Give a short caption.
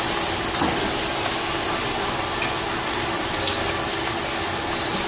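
Chicken pieces deep-frying in hot oil in an electric deep fryer: a steady hiss with fine crackling from the bubbling oil.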